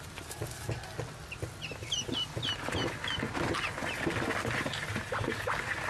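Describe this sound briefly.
Yellow ducklings peeping in clusters of short, high, falling cheeps, several times over. A hand rustles the straw nest, with a few sharp knocks.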